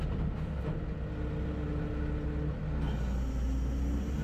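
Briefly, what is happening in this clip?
SkyTrak telehandler's diesel engine running steadily, heard from the cab, with a whine that comes and goes over it as the fork carriage is worked toward a work platform.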